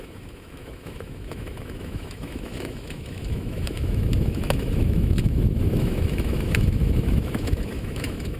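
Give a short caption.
Honda CRF450R's single-cylinder four-stroke engine running at low revs on a rough trail, heavily mixed with wind buffeting on the camera microphone.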